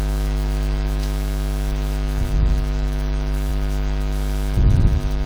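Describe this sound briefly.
Steady electrical mains hum, a buzzy drone with a stack of evenly spaced overtones, picked up by the recording.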